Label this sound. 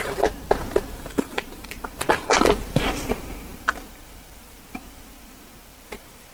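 card wrapper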